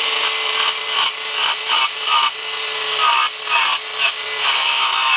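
Angle grinder with a cutting disc running at speed and cutting a thin strip off a ceramic tile: a steady motor whine under a gritty cutting noise that swells and drops as the disc bites into the tile.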